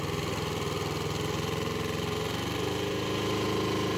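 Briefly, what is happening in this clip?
Predator 28RX stump grinder's engine running steadily under load as its toothed cutter wheel grinds into an oak stump.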